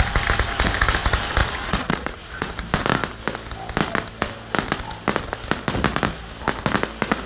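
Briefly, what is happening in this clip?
Fireworks bursting.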